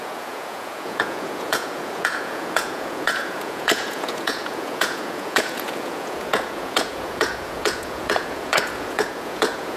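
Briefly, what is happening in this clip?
A small hand axe chopping into a split piece of ash wood held upright on a log, hewing it down.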